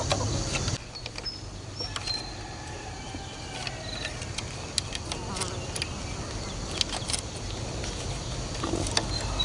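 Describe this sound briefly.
Bamboo poles and slats knocking, clicking and scraping as they are handled and tied into a trellis frame, over a steady chorus of insects.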